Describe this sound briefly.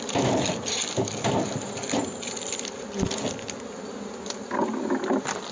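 Honeybees buzzing in a steady hum over an open hive, with a few short knocks and rustles from the hive being worked.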